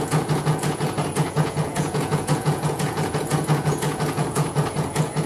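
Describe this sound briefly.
CNY portable computerised embroidery machine, opened up for repair, stitching at a rapid, even rhythm as the needle drives up and down and the hoop shifts under it. This is a test run of a machine that came in dead, now running again with the thread feeding normally.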